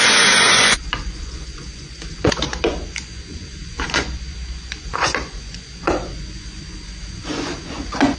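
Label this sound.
hair dryer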